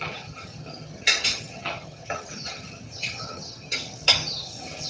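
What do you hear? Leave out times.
A fork clinking against a plate several times.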